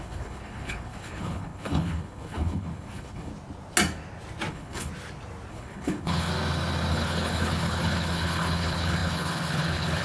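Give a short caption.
Hand metalworking sounds.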